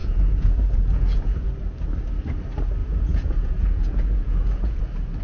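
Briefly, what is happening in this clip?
Footsteps walking along a wooden boardwalk, steady footfalls over a low rumble.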